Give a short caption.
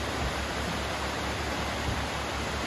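Alder Creek, running high with snowmelt, rushing and cascading down over granite rock: a steady, dense rush of water with a low rumble underneath.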